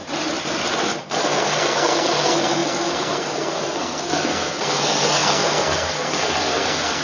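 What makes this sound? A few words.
toy train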